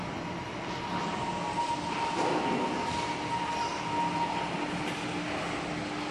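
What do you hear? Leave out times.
Inverted roller coaster train rolling through an enclosed station.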